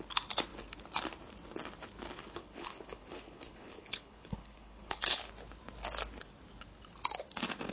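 Crunchy long chip sticks being bitten and chewed, with sharp, irregular crunches that are loudest about four and a half seconds in.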